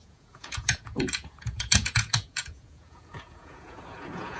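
A quick run of light clicks, then the faint steady whirring hum of an HO scale model locomotive's motor and wheels, growing louder as the locomotive runs toward the camera near the end.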